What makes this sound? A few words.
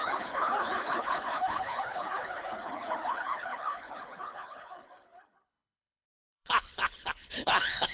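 laughter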